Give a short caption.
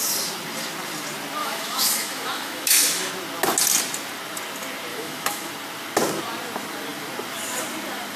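Sharp cracks of practice weapons striking each other and a shield in a staged sword fight: about fifteen hits at an irregular pace, some in quick pairs.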